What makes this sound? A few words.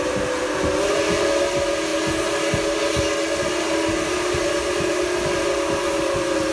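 steam whistle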